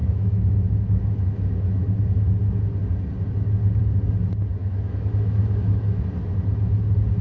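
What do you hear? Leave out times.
Alstom Citadis Spirit light-rail train running at speed, heard from inside the car: a loud, steady low rumble and hum that swells a little from time to time.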